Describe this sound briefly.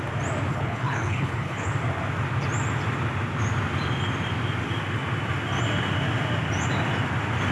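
Steady low diesel rumble of a railway locomotive at a station.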